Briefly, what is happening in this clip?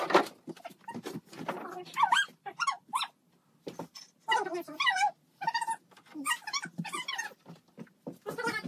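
A person's voice in short, broken phrases, with many pauses.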